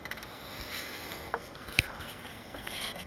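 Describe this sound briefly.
Scattered clicks, scrapes and rustles of a dog shuffling and nosing about on carpet next to its plastic treat-jug toy.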